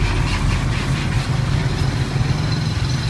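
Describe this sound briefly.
Steady low rumble of street traffic and running motor engines, swelling a little in places, with a few light clicks and clatters over it.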